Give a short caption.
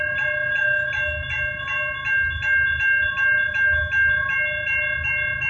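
Railroad crossing bell ringing steadily while an approaching Canadian National freight locomotive sounds its air horn in the long-long-short-long grade-crossing pattern, over a low rumble from the train.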